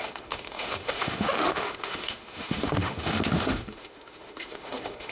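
Plastic shrink wrap on a multipack of soup cups crinkling and rustling as it is gripped and moved in a cardboard box, busiest for the first four seconds and quieter after.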